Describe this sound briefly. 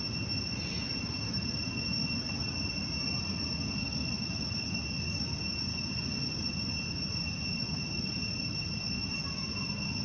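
Steady, high-pitched insect chorus that drones without a break, over a low background rumble.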